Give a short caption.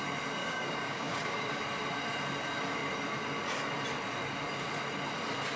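Coal train's hopper wagons rolling past, with wheel squeal heard as several steady high ringing tones over the rumble and a few sharp clacks.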